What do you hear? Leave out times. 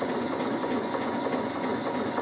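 Märklin 4161/94/11 twin-cylinder toy stationary steam engine running steadily on low-pressure compressed air (about 5–8 PSI), with a rapid, even mechanical clatter of its cylinders and crank.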